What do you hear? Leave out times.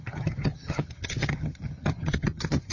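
Irregular close crunching and scraping noises, many in quick succession, over a low steady hum.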